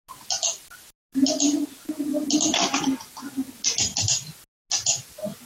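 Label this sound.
clicking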